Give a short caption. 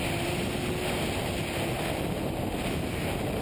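Suzuki GSX-R sport bike's inline-four engine at track speed under heavy wind rush on the microphone.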